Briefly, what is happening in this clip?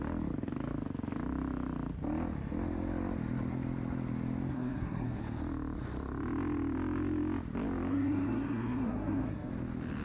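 Gas Gas 350 four-stroke dirt bike engine running on the trail, revs rising and falling as it is ridden, with some clatter.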